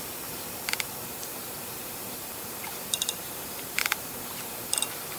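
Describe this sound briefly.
Fishing reel clicking in short, scattered bursts of a few sharp ticks while a hooked fish is being played on the rod.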